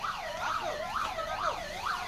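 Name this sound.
siren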